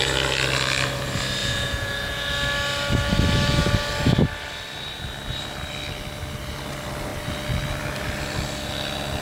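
Align T-REX 700 radio-controlled helicopter in flight, its rotor and drive giving a steady whine made of several held tones. Brief low buffeting about three to four seconds in.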